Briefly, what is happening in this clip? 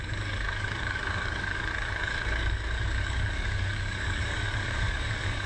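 Racing kart engine running continuously under load through a lap, heard from a camera mounted on the kart.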